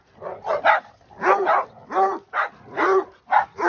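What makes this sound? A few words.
dog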